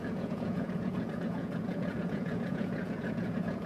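Tour boat's engine running with a steady, even drone, heard from on board.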